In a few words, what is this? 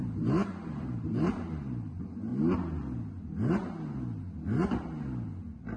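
car exhaust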